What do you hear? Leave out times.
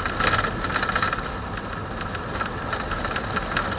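A 4x4 heard from inside the cabin while driving on a rough dirt track: steady road noise with irregular bursts of rattling from the vehicle's body and fittings as it goes over the bumps.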